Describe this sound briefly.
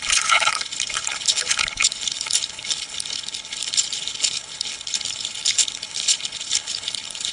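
Underwater ambience.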